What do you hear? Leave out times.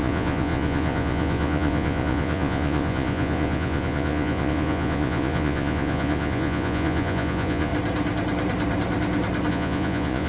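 Siemens WM14Q363NL front-loading washing machine spinning its drum at speed, a steady mechanical hum.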